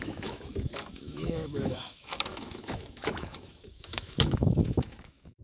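Irregular knocks and slaps of fish and line being handled over the side of a wooden fishing boat, loudest in a cluster near the end, with indistinct voices in between.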